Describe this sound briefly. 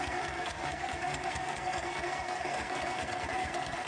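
Electric household sewing machine stitching fabric.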